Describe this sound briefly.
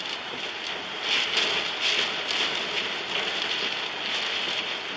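Heavy rain and wind beating on a car, heard from inside the vehicle as a steady hiss.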